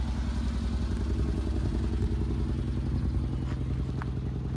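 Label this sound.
car engine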